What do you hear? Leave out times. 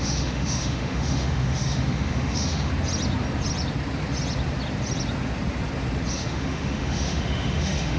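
Steady low outdoor rumble.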